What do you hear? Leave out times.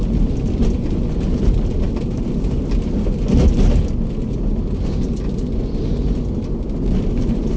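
Daihatsu Terios heard from inside the cabin while driving: a steady low rumble of engine and road noise, with a few brief thumps along the way.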